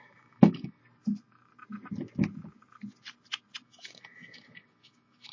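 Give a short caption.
Irregular small clicks and knocks of a plastic paint dropper bottle and palette being handled on a desk.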